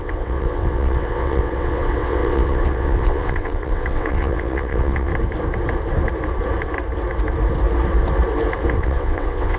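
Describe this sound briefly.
Steady wind rush and rumble on a GoPro's microphone while riding a road bike at about 38–40 km/h.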